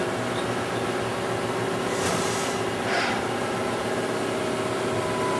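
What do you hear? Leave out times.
Haas HL-4 CNC turning centre running.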